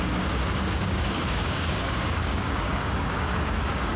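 City street traffic: cars driving past, a steady hiss of tyres and engine rumble.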